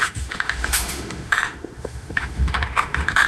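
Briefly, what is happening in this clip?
Small plastic clicks and taps as an RC car's battery pack and connector are handled and pressed into its plastic battery compartment.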